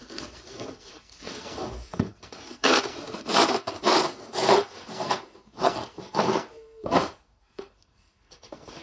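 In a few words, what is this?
snow shovel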